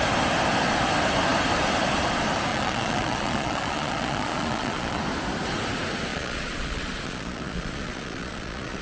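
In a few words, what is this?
weir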